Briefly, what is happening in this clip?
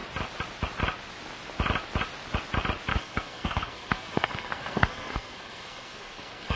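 Footsteps and scuffling of men on rocky ground.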